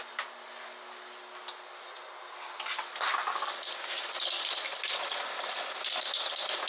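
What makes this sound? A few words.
water tap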